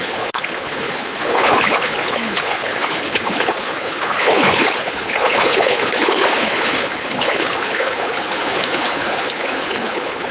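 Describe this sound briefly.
A stream running steadily.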